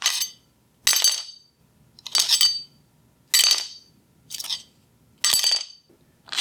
Sound effects > Other
Small Metal Object Falling
Small knife/metal object falling and scraping against concrete.
clang, clatter, dagger, knife, scrape, steel, sword